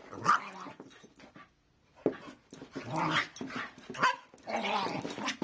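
Two dogs, a Shiba Inu and a Boston terrier–French bulldog mix, growling and barking as they play-fight, with a brief lull about one and a half seconds in.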